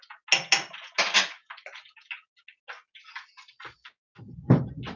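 Irregular light crackling and popping of fish deep-frying in hot oil. Two louder clattering sounds come about half a second in, and dull low bumps near the end.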